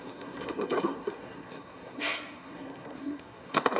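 A janitor fish being filleted by hand on a plastic cutting board: soft wet handling and tearing of the flesh, then a short clatter of sharp knocks near the end.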